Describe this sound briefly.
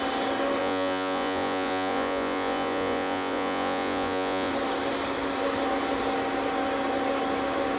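Canister vacuum cleaner running steadily while its upholstery nozzle is worked over a fabric sofa.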